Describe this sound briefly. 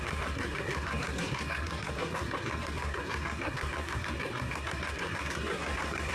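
John Deere 70 tractor's two-cylinder engine running with a rapid, even exhaust beat.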